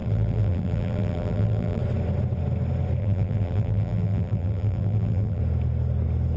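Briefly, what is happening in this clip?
Motorcycle cruising at a steady speed, heard from a camera mounted on the bike: a loud, steady low engine drone with wind rushing past.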